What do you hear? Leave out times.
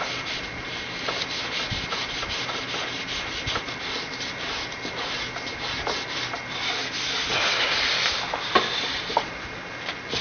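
Paper towel rubbing back and forth over the ridged nonstick plates of a George Foreman grill, wiping off cooking grease in quick scratchy strokes, with a few sharp knocks.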